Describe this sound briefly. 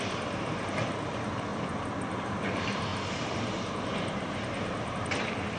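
Vossloh G1000 diesel-hydraulic shunting locomotive's diesel engine running steadily as the locomotive moves slowly, with a few brief high squeaks over it.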